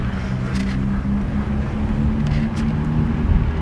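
Steady low rumble of vehicle engines with a wavering hum, and a few faint ticks.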